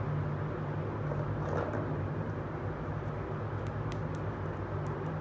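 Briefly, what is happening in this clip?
Small hard-plastic toy pieces handled by hand.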